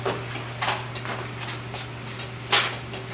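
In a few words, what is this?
clicks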